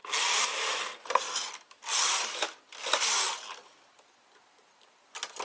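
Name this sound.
knitting machine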